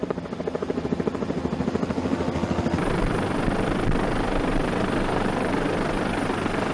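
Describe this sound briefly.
Helicopter in flight.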